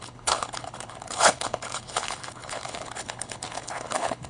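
Foil wrapper of a Contenders football card pack crinkling and tearing as it is pulled open by hand: a dense crackle of small rips, loudest about one and a half seconds in, stopping just before the end.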